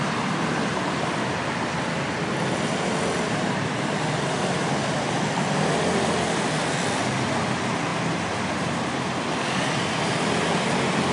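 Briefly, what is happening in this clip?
Heavy rush-hour city road traffic: a steady wash of engines and tyres from many vehicles.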